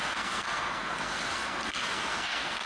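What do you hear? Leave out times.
Ice hockey play.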